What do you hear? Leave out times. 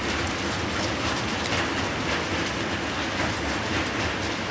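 Freight train of intermodal trailer wagons rolling along the tracks, a steady noise of wheels on rails with a few faint knocks.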